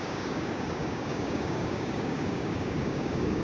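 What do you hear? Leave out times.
Ocean surf breaking on a sandy beach.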